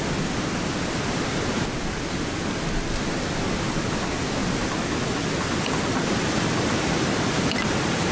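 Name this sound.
stream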